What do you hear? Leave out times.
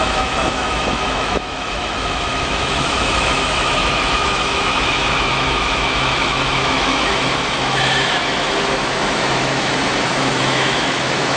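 Washington Metro 7000-series subway train pulling into the station and slowing along the platform: a steady rumble with motor whine that slowly falls in pitch as the train decelerates.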